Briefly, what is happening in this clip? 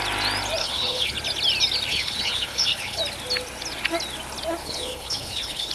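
Bluethroat singing faintly: a long, unbroken run of quick, varied high chirps and clicks.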